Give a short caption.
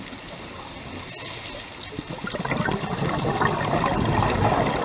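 Scuba regulator exhaust bubbles from a diver's breathing.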